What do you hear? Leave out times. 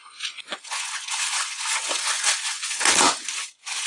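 Plastic bubble wrap crinkling and rustling as it is pulled apart by hand.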